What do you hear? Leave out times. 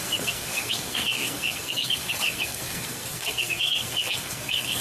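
Cornish Cross broiler chicks peeping.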